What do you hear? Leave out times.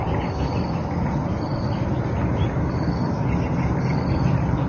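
Insect chorus: a steady high-pitched drone.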